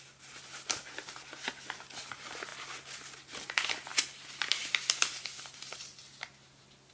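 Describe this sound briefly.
A printed paper leaflet being folded up by hand: crisp crinkling and crackling of the sheet along its creases.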